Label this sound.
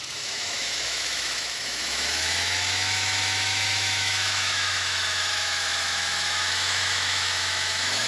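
car engine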